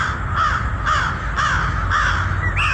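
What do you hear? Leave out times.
Harsh animal calls: faint repeated calling throughout.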